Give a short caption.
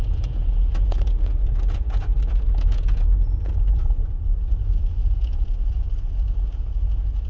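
Low steady rumble of a car driving, heard from inside the cabin, with many scattered light clicks and jingles.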